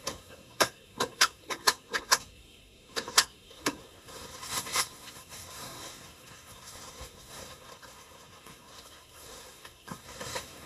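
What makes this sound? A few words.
person moving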